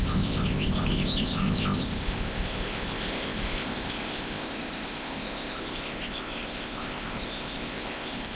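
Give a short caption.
Outdoor nature ambience.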